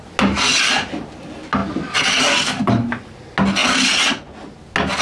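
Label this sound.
hand plane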